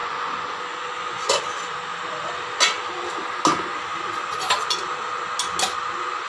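Stainless-steel utensils clinking and knocking against each other several times, at irregular intervals, over the steady hum of an induction cooktop running.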